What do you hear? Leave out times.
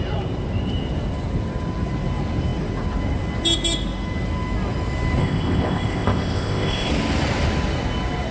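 An Istanbul city tram running right alongside, a low rumble with faint steady whining tones.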